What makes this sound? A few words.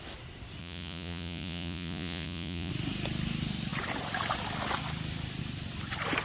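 engine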